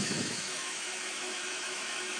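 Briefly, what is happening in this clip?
Recording of a data center's cooling fans.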